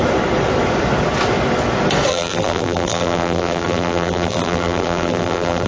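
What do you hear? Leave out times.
A metal spoon tapping and clinking against a disposable aluminum foil pan as cooked elbow macaroni is spooned in: scattered light clicks.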